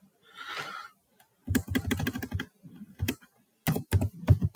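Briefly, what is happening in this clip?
Computer keyboard being typed on in short, irregular bursts of keystrokes with pauses between them, as a web address is typed.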